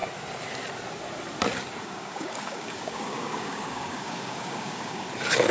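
Shallow rocky river flowing over stones, a steady rush of running water. A faint knock comes about one and a half seconds in, and a brief louder noise near the end.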